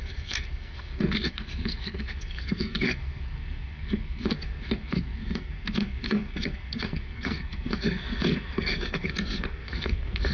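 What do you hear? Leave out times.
Light, irregular clicks and rubbing of hands working small plastic and metal parts: a threaded screw being turned by hand into a new plastic worm-gear housing for a Stanley garage door opener.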